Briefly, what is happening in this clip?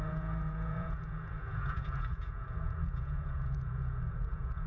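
Nissan Skyline R33 GT-R's twin-turbo straight-six under hard acceleration, heard from inside the cabin over a heavy road rumble.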